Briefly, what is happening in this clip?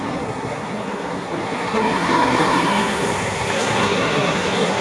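Buses and road traffic going past.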